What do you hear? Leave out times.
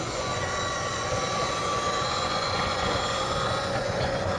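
Small 16mm-scale garden steam locomotive running with its train of wagons, a steady hiss and running noise on the track, growing slightly louder as it comes nearer.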